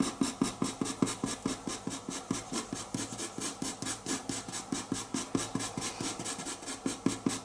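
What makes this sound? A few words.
pastel pencil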